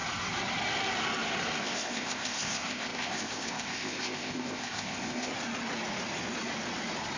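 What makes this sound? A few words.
passenger train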